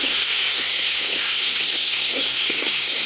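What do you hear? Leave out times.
Insects chirping in a steady, pulsing high trill.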